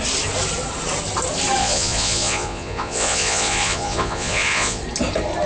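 Water from a garden hose spraying onto a dog's wet coat and a tiled floor, a steady hiss that breaks off about two and a half seconds in, comes back briefly, then fades near the end.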